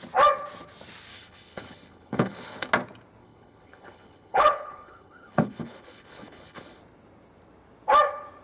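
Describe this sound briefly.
A dog barking.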